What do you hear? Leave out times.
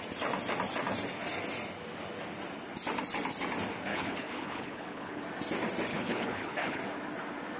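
Automatic corrugated paperboard partition assembly machine running.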